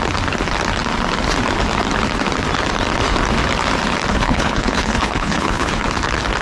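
Steady rain: a dense, even patter of drops.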